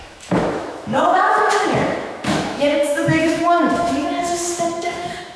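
A person's voice with long, drawn-out tones that were not caught as words, after a single thump about half a second in.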